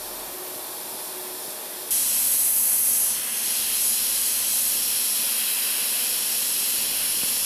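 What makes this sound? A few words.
airbrush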